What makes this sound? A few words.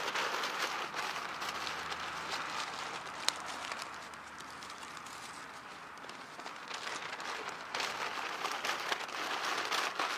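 campfire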